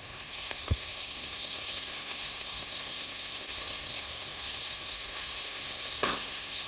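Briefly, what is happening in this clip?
Chicken pieces on skewers frying in hot oil in a pan, a steady sizzle with a few light clicks.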